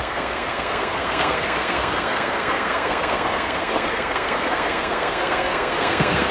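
Running water of a stream, a steady rushing, with a few soft thumps near the end.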